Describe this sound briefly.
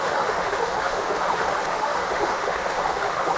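River water flowing over rocks: a steady, even rushing with no change in level.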